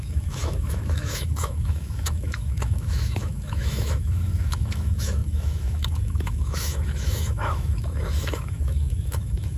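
Close-up mouth sounds of a person chewing grilled pork head meat: repeated short wet clicks and smacks, over a steady low hum.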